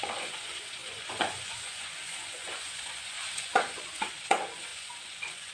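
Sliced onions, garlic, ginger, green chillies and curry leaves sizzling in hot oil in a non-stick kadai as they are sautéed and stirred with a spoon. Several sharp knocks of the spoon against the pan stand out over the steady hiss, the loudest around three and a half to four and a half seconds in.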